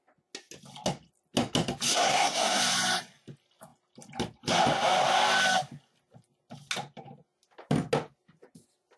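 Stick blender run in two short bursts of about a second and a half each in liquid soap batter, a whirring with a wet swish, among a few knocks of containers and utensils.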